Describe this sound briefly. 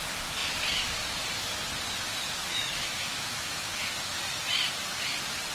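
Steady outdoor hiss with short, high bird chirps now and then.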